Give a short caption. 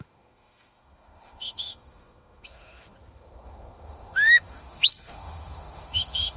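Shepherd's whistle commands to a working sheepdog.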